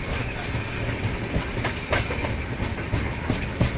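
Passenger train running, heard from on board: a steady low rumble of the wheels on the track, broken by a few irregular sharp clacks as the wheels pass rail joints.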